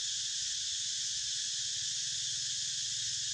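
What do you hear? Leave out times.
Steady, high-pitched insect chorus with a faint low hum beneath it.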